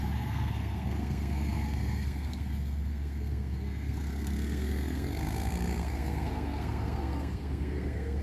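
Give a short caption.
Motorcycle engine running, over a steady low rumble.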